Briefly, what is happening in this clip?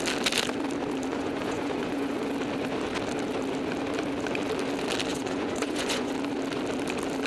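On-board riding noise from a bicycle-mounted camera in city traffic: steady wind and road rumble with a constant low hum and scattered clicks and knocks from the road surface.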